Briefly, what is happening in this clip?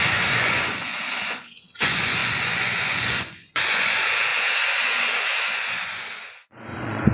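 Aerosol spray can hissing in four long bursts, laying a clear gloss coat on a bundled broom-stick wooden handle.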